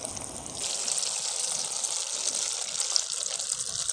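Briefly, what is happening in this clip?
Egg-stuffed chilli bajji deep-frying in hot oil in a black pan.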